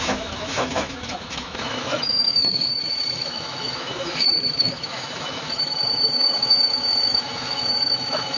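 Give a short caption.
Metal lathe cutting a steel gear blank, the tool taking a continuous cut with a steady hiss.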